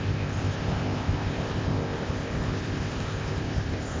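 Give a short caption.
A songthaew pickup-truck taxi's engine running with a steady low rumble, heard from its open rear bench as it moves slowly in city traffic. The noise of surrounding road traffic is mixed in.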